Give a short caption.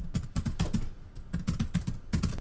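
Keyboard typing.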